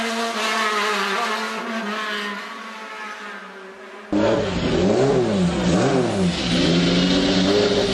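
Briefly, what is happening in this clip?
Sports-prototype race car engines.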